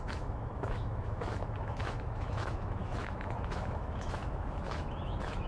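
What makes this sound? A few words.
footsteps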